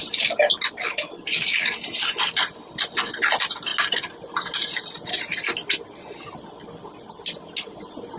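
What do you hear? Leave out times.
Purple craft paper being handled and cut with scissors.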